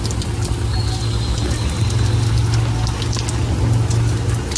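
Heavy rain falling steadily, with many sharp drops ticking close by and a low steady hum underneath.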